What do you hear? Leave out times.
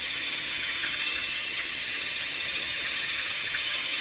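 Electric hand mixer running steadily, its beaters churning a creamy mixture in a stainless steel bowl, with scattered light ticks.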